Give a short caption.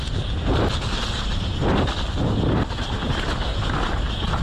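Loud wind buffeting on the microphone, a continuous low rumble broken by irregular knocks and thumps.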